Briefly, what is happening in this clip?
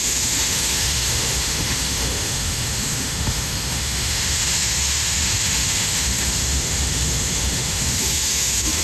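Skewers of meat and vegetables sizzling on a hot gas grill: a steady hiss, with occasional low rumbles.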